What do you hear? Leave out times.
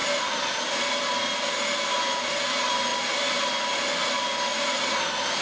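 Ceiling-mounted paper shredder running continuously as it chews a strip of paper fed up from a roll: a steady mechanical whine over a constant rushing noise.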